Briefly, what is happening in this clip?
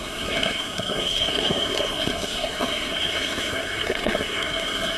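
Muffled underwater sound picked up by a submerged camera.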